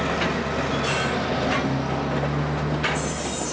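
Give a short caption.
Freight train passing.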